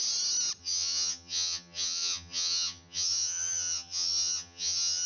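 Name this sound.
shrike chick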